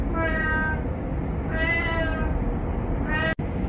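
A domestic cat meowing three times, each a drawn-out call; the third is cut off short.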